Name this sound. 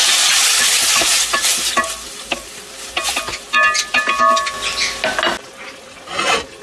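sizzling pot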